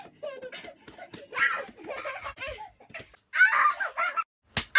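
Giggling and laughing voices during playful roughhousing, then a loud, high yell near the end.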